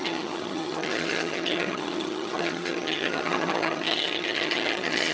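Drill press running steadily, its twist bit boring holes into a 2x4 block, the cutting noise swelling each time the bit bites into the wood.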